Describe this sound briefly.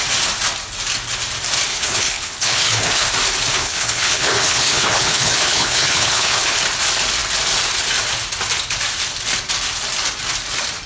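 Aluminium foil crinkling and crackling as hands press and smooth it over a head.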